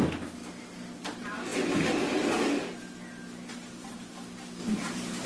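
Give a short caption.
Tall wooden bookshelf being manoeuvred through a doorway.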